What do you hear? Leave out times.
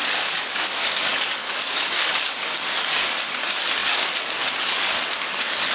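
Rapier loom with a jacquard machine running at speed.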